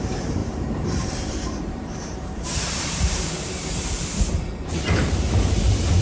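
Six-car electric commuter train drawing into the platform and slowing to a stop, with a steady low running rumble. About two and a half seconds in, a loud hiss of air lasts roughly two seconds, followed by a lower rumble and a short burst of noise near the end.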